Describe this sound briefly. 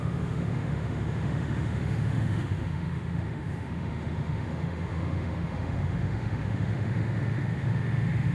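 A semi truck driving at freeway speed, heard from inside the cab: a steady low engine and road drone.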